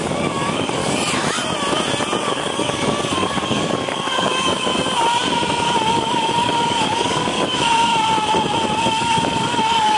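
Zipline trolley pulleys running along the cable: a steady whine over rushing noise, the whine sinking slightly in pitch near the end as the rider slows toward the platform.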